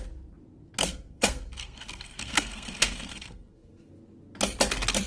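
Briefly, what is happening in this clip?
Handling noise at an industrial sewing machine: a series of sharp clicks and knocks, irregularly spaced.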